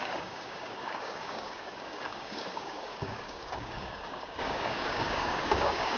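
Fast, shallow river water rushing and splashing around a canoe as it runs riffles. About two-thirds of the way in the water noise suddenly gets louder as the canoe enters rougher whitewater.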